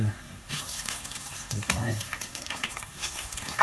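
Breaded cheese sticks frying in a pan of hot oil over low heat: a light, steady crackling sizzle.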